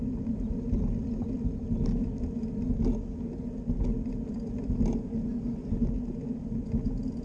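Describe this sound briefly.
Steady hum of a small electric motor as the vehicle rides along a paved path, over a low rumble from the tyres and wind.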